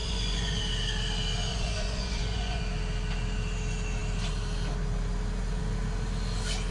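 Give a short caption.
Tractor engine running, heard from inside the cab while driving.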